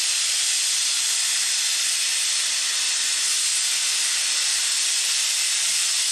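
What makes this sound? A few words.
steam locomotive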